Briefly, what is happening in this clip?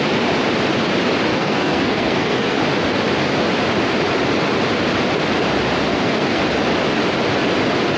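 Steady rush of a river's flowing water: an even, unbroken noise.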